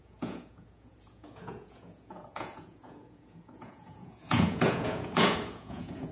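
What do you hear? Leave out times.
Irregular clicks, rattles and knocks of armored (MC/BX) cable and wires being handled and worked at a metal junction box.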